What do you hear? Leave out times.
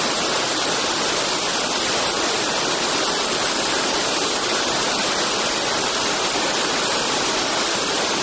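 Steady rushing of a river in flood, an even hiss of running water with no breaks.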